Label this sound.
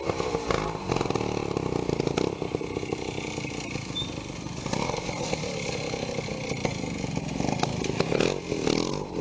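motorcycle engine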